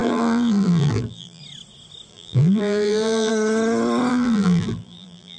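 Male lion roaring: the end of one long call that falls in pitch and dies away about half a second in, then a second long call that rises, holds steady for about two seconds and falls off. It is a lone lion's far-carrying roar, calling to locate his missing companion.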